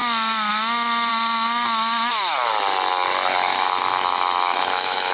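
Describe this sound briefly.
Two-stroke chainsaw cutting into a large tree trunk, its engine pitch rising and falling.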